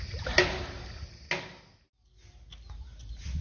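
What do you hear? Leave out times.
Small metal vessel scooping water from a shallow seep pool.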